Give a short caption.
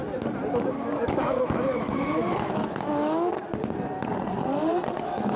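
The turbocharged Toyota 1JZ straight-six in a BMW E36 drift car, revving hard in repeated rising sweeps while the car drifts, with many sharp cracks and pops.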